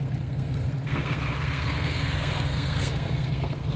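An SUV engine idling with a steady low hum. About a second in, a steady hiss joins it and lasts until near the end.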